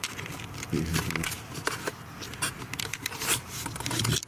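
Handling noise from fingers on a handheld camera: irregular clicks, scrapes and crackles, with a few dull thumps about a second in and near the end.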